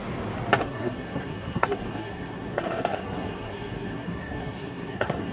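Marching band drumline keeping time as the band marches, a sharp tap or click roughly once a second, over a steady background of crowd and outdoor noise.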